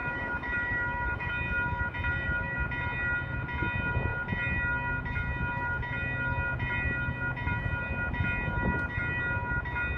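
Railroad crossing warning bell ringing over and over while the gates are down, with a steady low rumble underneath.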